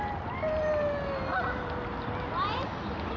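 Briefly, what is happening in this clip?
Canada geese calling on the water.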